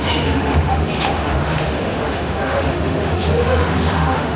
Alexanderplatz - subway, steps
Berlin, Alexanderplatz, sunday evening, subway U5/U2, stairs and steps
Berlin, Germany, December 2009